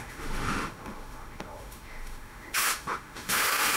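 Glossy trading cards sliding against one another in the hands as a stack is sorted: a brief rasp a little under three seconds in, then a longer, louder one near the end.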